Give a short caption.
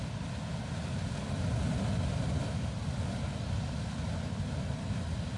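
Lone Star Geyser erupting: a steady, unbroken rush of water and steam jetting from its cone.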